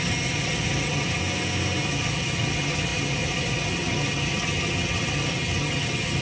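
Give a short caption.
2015 Dodge Caravan's 3.6-litre Pentastar V6 idling steadily.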